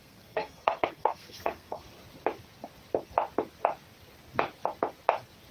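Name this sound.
snow crunching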